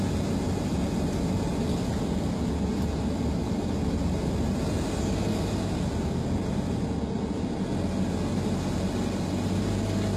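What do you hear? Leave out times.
Steady engine and road noise of a moving car, with a constant low hum.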